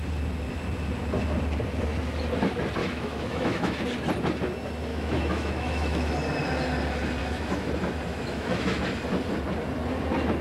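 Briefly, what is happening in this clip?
A set of Southern Pacific diesel-electric freight locomotives running in a seven-unit helper set passes close by with a loud, heavy engine rumble and occasional knocks from the wheels on the rails.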